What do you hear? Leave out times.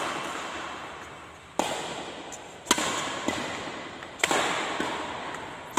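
Badminton rackets hitting a shuttlecock back and forth in a rally.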